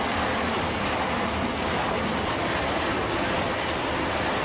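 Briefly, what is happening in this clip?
Large toothed cutting drum grinding into a concrete wall: a steady, harsh grinding din with a constant tone running under it.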